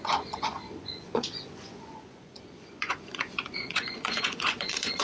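Typing on a computer keyboard: a few keystrokes at the start, then a quick run of keystrokes from about halfway through as a search query is typed.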